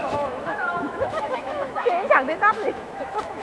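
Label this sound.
referee whistle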